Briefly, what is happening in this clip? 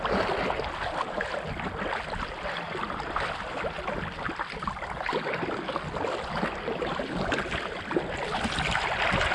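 A sea kayak moving through choppy sea: paddle blades splashing in and out and waves slapping and washing along the hull, heard close to the water. The splashing is continuous.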